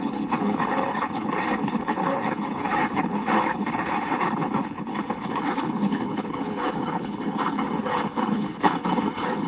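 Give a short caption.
Fisher-Price 825 toy record player playing a 7-inch single through its small built-in speaker, lo-fi and continuous, starting just after the needle is set down.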